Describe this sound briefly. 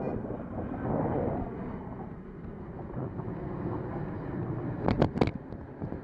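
Wind rushing over the microphone while riding a bicycle, with several sharp clicks and knocks.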